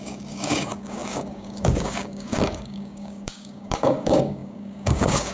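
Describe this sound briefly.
Cardboard parcel being opened and handled by hand: irregular tearing, scraping and crinkling of cardboard and paper, with scattered sharp knocks and clicks as the box is moved on the table.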